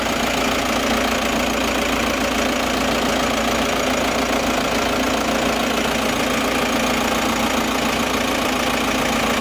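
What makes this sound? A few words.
diesel engine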